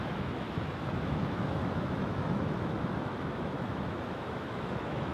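Surf breaking on the shore with wind buffeting the microphone: a steady rushing roar, heaviest in the low range.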